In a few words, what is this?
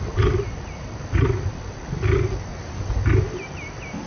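lion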